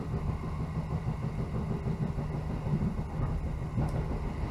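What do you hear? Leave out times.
Electric local train running at speed, heard from inside the passenger car: a steady rumble with a low hum, and a few faint clicks along the way.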